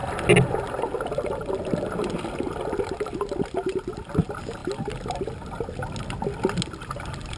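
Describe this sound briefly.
Underwater sound recorded through a handheld camera's housing.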